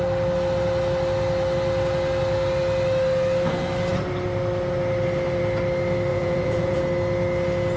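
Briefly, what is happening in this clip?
Truck-mounted tree crane's engine running steadily while the boom and grapple saw are worked by remote, with a constant high-pitched whine over the engine rumble.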